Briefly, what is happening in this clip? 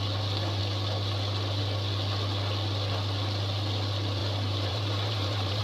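Spinach and onions cooking in a steel pot, a soft, even sizzle over a constant low hum.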